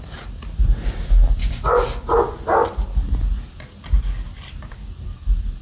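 Soft low knocks of hands and cards on a wooden tabletop, with three quick yelping calls from an animal, a third of a second or so apart, a little past one and a half seconds in.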